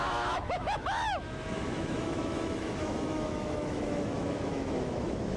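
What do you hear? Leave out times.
Suzuki B-King's 1340 cc inline-four running on the move.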